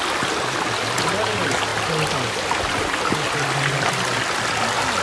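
Shallow mountain stream running over rocks, a steady wash of trickling water.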